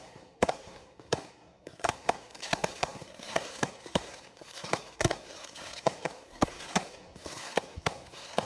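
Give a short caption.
Fireworks barrage.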